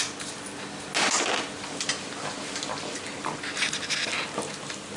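Wooden spoon stirring and scraping through red curry sauce in a stainless steel frying pan, a few quick strokes, then a sharp knock about a second in, after which the stirring goes on more quietly.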